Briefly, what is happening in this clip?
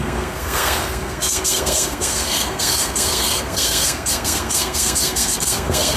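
Sharpie marker drawing on lined paper.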